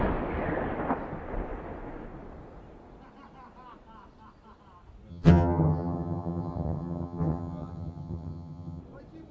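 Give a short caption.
Heavy artillery explosions at a distance.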